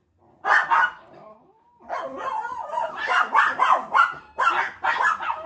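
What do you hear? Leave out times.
Miniature schnauzer barking repeatedly.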